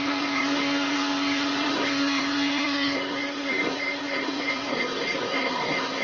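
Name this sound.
travel hoist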